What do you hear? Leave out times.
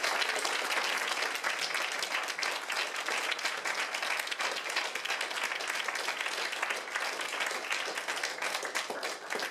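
Audience applauding.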